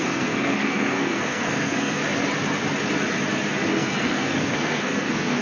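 Steady engine and road noise of a moving coach bus, heard from inside the passenger cabin.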